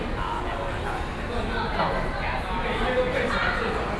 In the station lobby, Binaural recordings, Zoom H4n+ Soundman OKM II
1 February, 18:00